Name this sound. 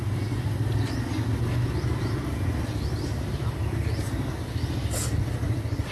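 rumble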